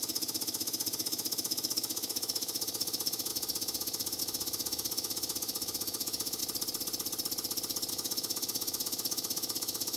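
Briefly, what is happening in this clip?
Two-cylinder oscillating model steam engine running fast on compressed air, with air fed to one cylinder only, so that cylinder drags the other. It makes a rapid, even run of exhaust beats under a strong hiss of escaping air. The engine is running well.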